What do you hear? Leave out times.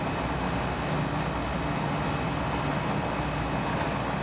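Steady low rumbling noise with a faint steady high-pitched hum over it.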